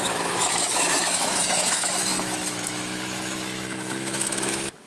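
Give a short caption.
Small engine of a homemade go-kart running hard.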